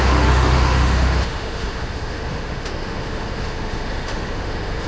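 Small motorboat's engine running with a steady low drone over rushing water; about a second and a half in the drone drops away abruptly, leaving a quieter, rougher low rumble.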